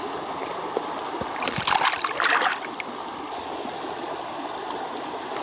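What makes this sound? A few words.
splashing water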